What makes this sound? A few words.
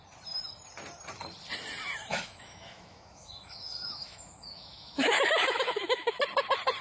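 dog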